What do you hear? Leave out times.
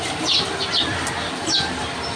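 Small birds chirping.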